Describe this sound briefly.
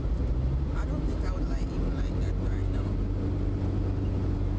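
Steady road and engine noise inside a car cruising on a highway, with a voice coming through faintly at times.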